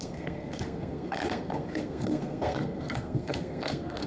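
Clear-glue slime being squeezed and pressed by hand into a small plastic cup, giving a run of irregular small clicks and pops.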